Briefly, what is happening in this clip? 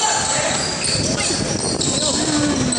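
A basketball game on an indoor hardwood court: the ball bouncing, sneakers squeaking in short high chirps, and players and spectators shouting.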